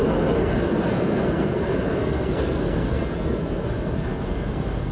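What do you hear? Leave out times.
R68A subway train running into the station.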